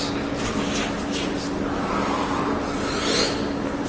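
Two people breathing hard with short hissing exhales while doing inchworms, with faint scuffs of hands and shoes on the gym floor over a low steady hum.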